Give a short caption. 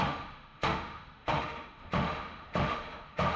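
Hammer blows on car-body sheet metal.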